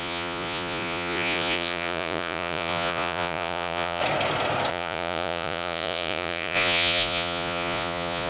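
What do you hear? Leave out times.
Diesel locomotive hauling passenger coaches past close by: the engine running under power, with the wheels and coaches rolling over the rails, growing louder as it nears.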